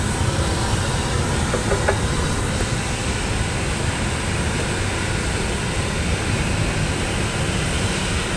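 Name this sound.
escalator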